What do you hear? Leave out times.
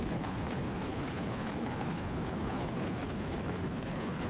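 Heavy wind rush on the microphone at about 175 km/h on a Kawasaki Ninja 300.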